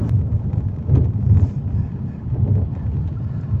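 Low, uneven rumble of a car's engine and road noise heard from inside the cabin while driving.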